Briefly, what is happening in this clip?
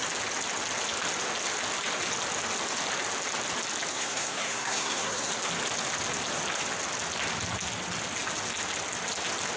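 Rain falling on a tin roof: a steady dense patter of drops.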